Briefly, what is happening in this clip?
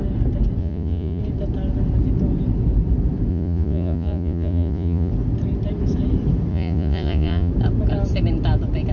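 Steady low rumble of road and engine noise inside a vehicle's cabin as it drives along a concrete road.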